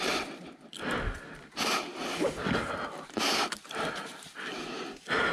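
A person breathing hard after exertion: a series of heavy breaths, roughly one a second.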